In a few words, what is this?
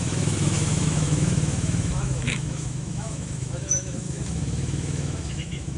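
motorcycle engine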